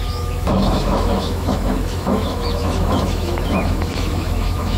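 Chickens clucking with small birds chirping, in short repeated calls that start about two-thirds of a second in, over a steady low hum.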